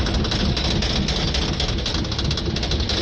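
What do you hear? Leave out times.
Crawler bulldozer heard from inside its cab while driving: the diesel engine runs loud and steady, with a fast, dense clatter from the steel tracks running through it.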